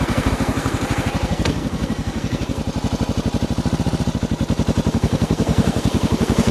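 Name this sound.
motorcycle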